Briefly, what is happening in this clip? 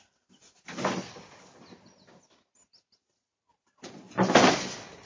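Hay bales being thrown down and stacked: three heavy thumps, each trailing off in a rustle of hay.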